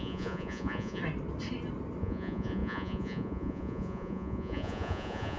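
Heathrow Express electric train running, a steady low rumble heard from inside the carriage, with faint voices over it. Near the end the sound changes suddenly to the open hubbub of a station concourse.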